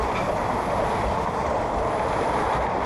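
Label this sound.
wind and traffic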